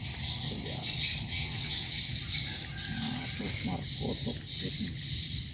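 Outdoor pond-side ambience: a steady high chorus of insects over a low rumble of wind on the microphone, with a few faint short animal calls a little past the middle.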